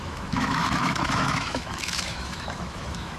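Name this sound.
gravel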